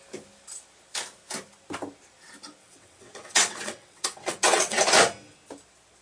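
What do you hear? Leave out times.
A dog sniffing in short noisy bursts, mixed with clinks of a metal hand-crank apple peeler-corer being handled.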